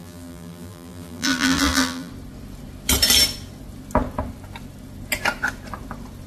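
A metal spoon clinking and tapping against a stainless steel sauté pan and a jar, in short bursts: a quick run of taps about one and a half seconds in, a louder clatter about three seconds in, then a few lighter clicks.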